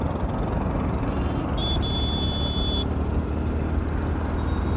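Motorcycle riding along a road, its engine and road noise running steadily, with a high steady beep lasting about a second near the middle.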